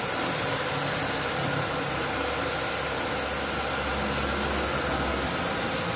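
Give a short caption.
Gravity-feed paint spray gun hissing steadily with compressed air as it sprays a coat of paint.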